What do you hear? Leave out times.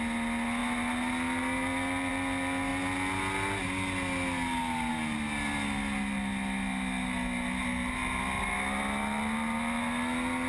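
Triumph Daytona 675 inline-three engine at racing speed, its note rising and falling as the rider accelerates, shifts and backs off through corners.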